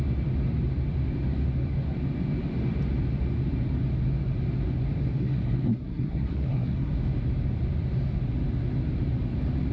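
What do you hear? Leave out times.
Steady drone of an Airbus A320neo cabin in flight, engine and airflow noise heard from a window seat.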